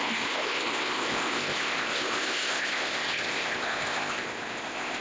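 Shallow, fast-flowing river rushing over stones, a steady noise of running water.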